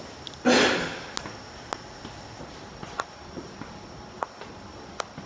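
Footsteps on a concrete floor: about five sharp, irregularly spaced heel clicks, with a brief noise about half a second in.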